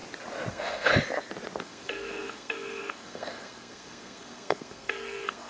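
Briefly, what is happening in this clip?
Double-ring telephone ringback tone of an outgoing call, heard from a mobile phone.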